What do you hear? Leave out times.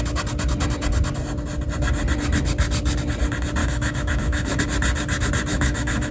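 Pencil shading on paper: rapid back-and-forth strokes make a faint, steady scratchy rubbing as a small area is filled in dark.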